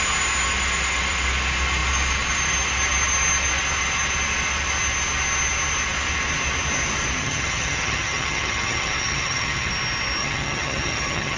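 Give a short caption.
Compressed air hissing steadily out of a truck tractor's disconnected service-line glad hand while the brake pedal is held down, the air system bleeding down during a tractor protection valve test. The hiss slowly fades, and a faint high whistle in it drops lower in pitch in steps.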